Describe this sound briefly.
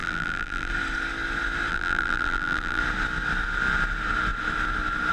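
Honda dirt bike engine running at a steady cruising speed.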